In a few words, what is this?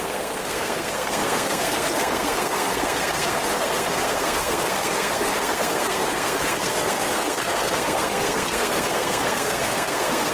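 stream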